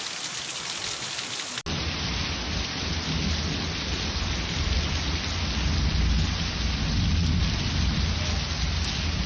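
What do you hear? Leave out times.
Steady heavy rain falling on a cobbled street, a dense even hiss.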